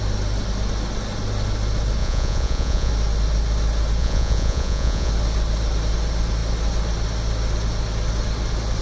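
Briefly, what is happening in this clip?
DT466 inline-six diesel of a 1995 International 4900 running steadily, heard from inside the cab while the dump body is raised on its hydraulic hoist.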